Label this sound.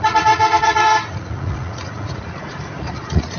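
vehicle horn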